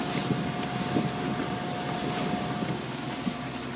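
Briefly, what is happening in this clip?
The engine of a 1975 26-foot Tollycraft cruiser running steadily under way through rough, choppy water, a dense even drone mixed with wind and water noise.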